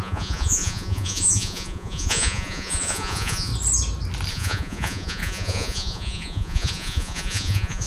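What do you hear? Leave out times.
Small birds chirping.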